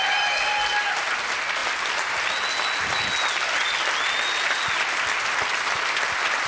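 Large audience applauding, with cheers at the start and long whistles in the middle.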